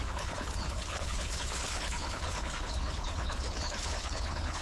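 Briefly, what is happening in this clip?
Dog panting steadily, with the walker's footsteps on a dirt path.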